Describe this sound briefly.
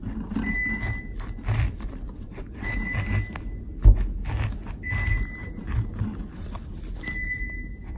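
A white knife scoring and scraping a grapefruit's rind, with hands turning the fruit.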